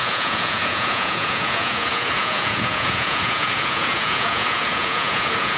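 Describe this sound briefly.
Waterfall and the white-water torrent below it, roaring steadily and loudly without a break.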